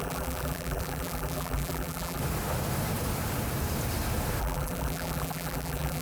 koeln, window, descending thunder & rain - koeln, st. severin, church bell
after a thunderstorm.
recorded june 22nd, 2008.
project: "hasenbrot - a private sound diary"